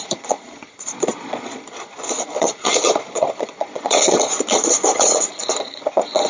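Cardstock band being worked and slid onto a paper box by hand: paper rubbing and scraping, with small taps and rustles, loudest around the middle. The band is a tight, fiddly fit, glued a little too snug.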